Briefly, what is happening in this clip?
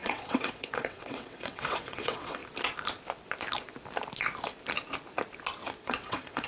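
Close-miked eating sounds: someone bites into a cream-filled bread and chews, with many small wet mouth clicks throughout.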